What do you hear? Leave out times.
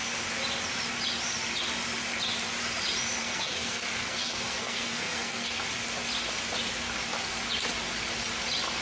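A small bird chirping repeatedly in short calls over a steady low hum.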